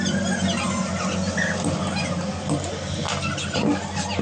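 Small plastic and metal clicks and taps as the carbon brushes and brush holder are pressed into a DeWalt angle grinder's motor housing, about six sharp clicks in the second half, over a steady low hum and faint high chirping.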